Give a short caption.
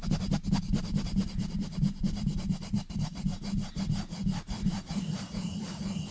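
Fingers scratching and rubbing fast and hard on a webcam and a Blue Yeti microphone. Close up, this makes a dense, muffled rumble of strokes.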